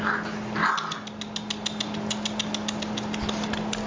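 Six-week-old pit bull puppies growling twice in short bursts as they tug at a toy, then a fast, even run of sharp clicks, about six a second, over a steady low hum.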